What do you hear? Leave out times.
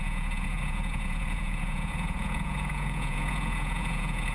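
Harley-Davidson Road King motorcycle cruising steadily at highway speed, its Evolution V-twin engine running under a constant rush of wind and road noise.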